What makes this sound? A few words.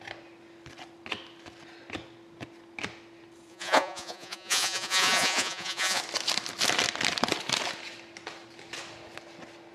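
foil wrapper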